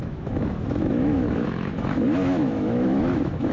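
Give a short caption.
2017 KTM 250 XC-W two-stroke dirt bike engine ridden hard, its revs rising and falling over and over as the throttle is worked on and off, with frequent knocks and clatter from the bike over bumps.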